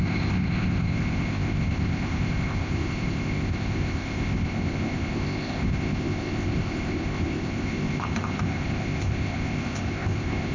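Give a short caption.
Steady cabin noise inside a Boeing 757-300 taxiing at low speed: a constant low rumble with the engines' steady high whine over it.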